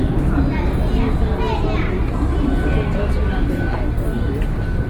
Taipei Main Station, Taiwan - soundwalk
walking out of the MRT station platform, Then to the railway counter
Binaural recordings, ( Proposal to turn up the volume )
Sony PCM D50+ Soundman OKM II
Zhongzheng District, Breeze Taipie Station, 台北車站(東三), 24 July, 15:24